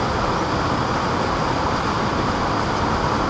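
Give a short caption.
Waterfall plunging into a pool: a steady, even rush of falling water.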